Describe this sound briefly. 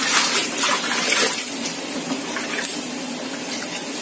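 Tap water running and splashing as cut water spinach is washed by hand in several rinses.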